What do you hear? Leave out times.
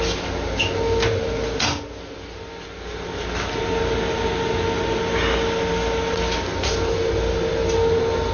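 Plastic toilet lid and seat in an LIRR M7 railcar restroom being lifted and knocking shut or against the wall, several sharp clacks, over the railcar's steady hum and rumble.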